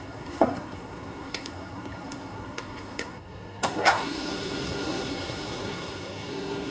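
A few sharp clicks and knocks from handling quick-grip clamps. About three and a half seconds in, the rotary switch on a milling machine's induction motor clicks on, and the motor spins up with a quick rising whine, then runs steadily.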